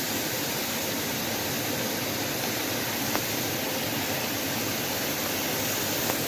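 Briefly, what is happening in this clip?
Indoor fountain jets spraying and splashing into a shallow pool, a steady rush of water.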